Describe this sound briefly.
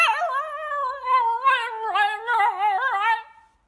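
Shiba Inu dog howling in long, wavering calls that rise and fall in pitch, four of them with short breaks between.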